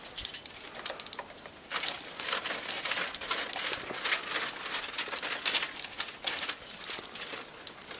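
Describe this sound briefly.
Soil and small stones rattling and scraping through the wire mesh of a wooden shaker screen as it is rocked back and forth.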